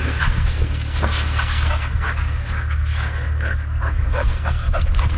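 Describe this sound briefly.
Hunting dog panting close by, with footsteps on dry, stony ground and a steady low rumble.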